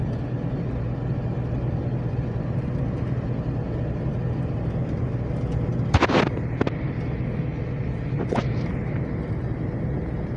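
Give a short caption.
Steady engine and tyre noise inside a moving vehicle's cabin, with a low hum underneath.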